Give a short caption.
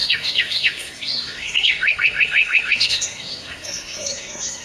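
Songbirds singing.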